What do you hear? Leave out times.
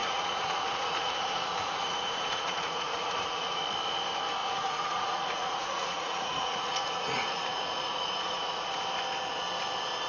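HO-scale model train running on its layout track.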